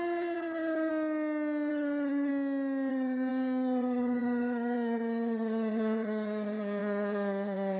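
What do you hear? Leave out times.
Rooftop electromechanical civil-defence siren, a mushroom-shaped rotating type, sounding a test alarm.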